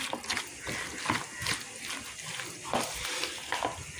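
A plastic spoon stirring a thick, wet batter of grated potato in a bowl: soft squelching with irregular knocks of the spoon against the bowl, the sharpest about three seconds in.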